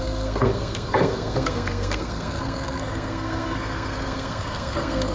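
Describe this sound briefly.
Burning pine brush crackling and hissing.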